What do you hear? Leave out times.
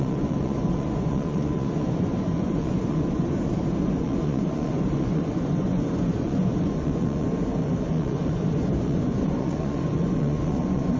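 Steady low rumble of a car at highway speed heard from inside the cabin: tyre and engine noise.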